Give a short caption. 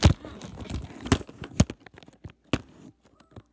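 Handling noise from a tablet being moved and propped up while it records: a string of knocks and clicks.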